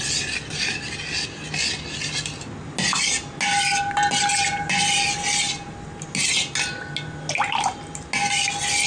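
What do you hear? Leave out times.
Metal spoon stirring gelatin powder into water in a stainless steel pot, scraping round the pot in repeated strokes to dissolve it. Now and then the spoon knocks the side and the pot rings with a clear tone.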